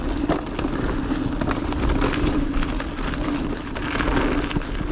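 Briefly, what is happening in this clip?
Mountain bike riding over a dirt and rocky trail: tyre noise and the bike rattling and knocking over rough ground, with a steady low hum throughout.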